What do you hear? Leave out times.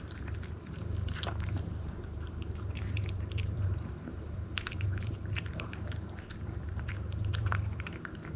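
Toy poodle puppy chewing and crunching dry kibble from a glass bowl: irregular crisp crunches and clicks throughout.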